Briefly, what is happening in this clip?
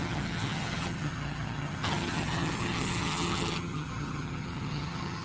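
Gas-engine pressure washer running steadily under the hiss of the high-pressure spray on the mower deck.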